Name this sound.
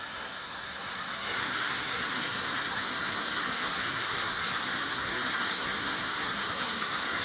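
waterfall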